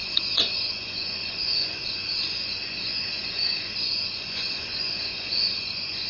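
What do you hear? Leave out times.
Steady night chorus of crickets and other insects.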